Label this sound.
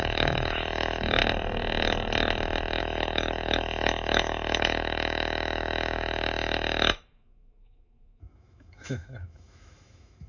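electric arc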